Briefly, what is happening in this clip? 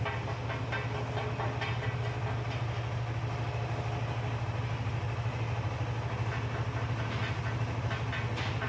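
Electric motor and gear reducer driving a 200 kg horizontal ribbon feed mixer, running steadily with a low hum. A faint irregular rattle comes from the ribbon blades turning through the duck feed.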